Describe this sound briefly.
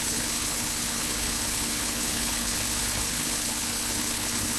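Steady hiss with a constant low hum, unchanging throughout: the background noise of a silent film's transfer, with no other sound.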